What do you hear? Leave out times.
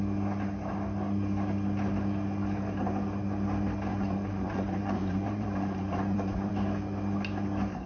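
Front-loading washing machine in its wash tumble: the drum motor hums steadily as the drum turns and the wet clothes tumble and slosh inside.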